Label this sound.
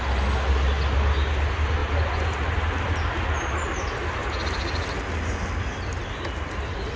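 RC car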